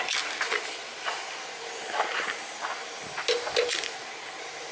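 A pocket lighter being flicked to light a small hand pipe: sharp clicks, one about a third of a second in, then three in quick succession around three and a half to four seconds in.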